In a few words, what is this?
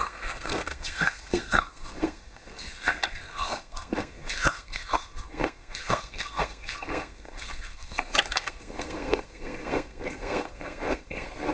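ice chewing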